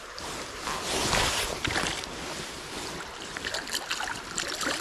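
River water splashing and sloshing as a hooked trout thrashes at the surface while being played to the landing net, loudest about half a second in.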